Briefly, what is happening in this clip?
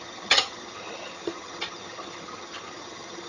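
Sharp clicks and knocks on a white ceramic bowl as hands and a spoon work steamed couscous.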